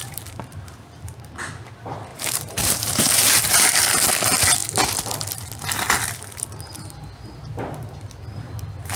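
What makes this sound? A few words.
plastic sleeve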